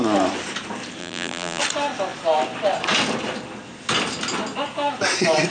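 Short stretches of a voice talking, with a few sharp clicks and knocks in between.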